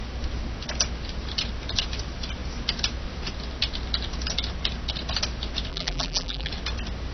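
Typing on a computer keyboard: a run of quick, irregular keystrokes, faint, starting about half a second in and stopping shortly before the end.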